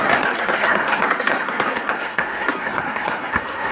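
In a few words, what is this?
applause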